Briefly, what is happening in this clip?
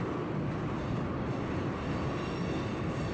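Freight train tank cars rolling past close by: a steady rumble and clatter of steel wheels over the rails, with a faint steady wheel squeal running through it.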